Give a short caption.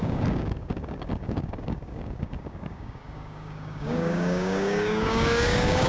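Hyundai Genesis Coupe's 3.8 V6 on a custom exhaust accelerating hard.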